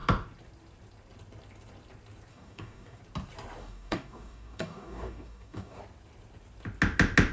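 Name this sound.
water tap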